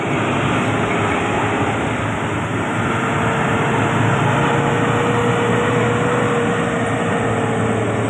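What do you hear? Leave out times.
Heavy tanker truck's diesel engine running under load on an uphill grade as it passes close, with a steady whine over the engine noise.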